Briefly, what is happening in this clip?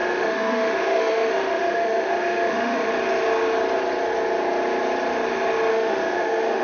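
Jet bench grinder running with a steady hum.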